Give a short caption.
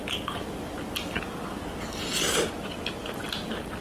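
Close-miked eating: a person chewing and biting food, with many short, sharp clicks as it breaks.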